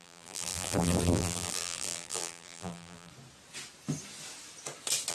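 A crow thrashing about in agitation at a wild bird's feather held up to it: a loud burst of wing-flapping and scuffling about half a second in, then several sharp taps and knocks.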